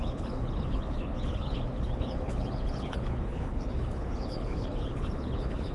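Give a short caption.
Small birds chirping continually over a steady low hum of the town, with the walker's footsteps on wet pavement.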